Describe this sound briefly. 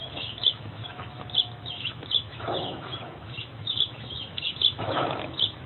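Car brake pedal assembly worked by hand, its pedal arm and pivot giving irregular light clicks and ticks.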